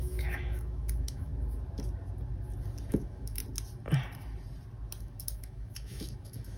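Scattered small clicks and soft paper rustles as stickers are peeled from their backing and pressed onto a planner page with fingernails, including a couple of brief rustles about a second and four seconds in.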